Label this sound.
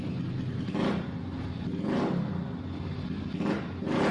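motorcycle exhaust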